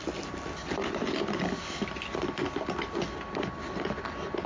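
Hands rummaging for and gathering small clear plastic snap-cap containers: irregular clicks, taps and rustling, busiest about a second in.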